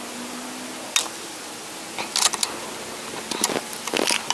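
A single shot from a .22 FX Impact MkII PCP air rifle, tuned to about 1100 fps, firing a Howler slug: one sharp crack about a second in. It is followed by a run of smaller metallic clicks and rattles as the rifle's action is worked to chamber the next slug.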